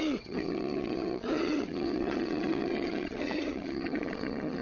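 Koala bellowing: a long, deep call with a rapid pulse running through it.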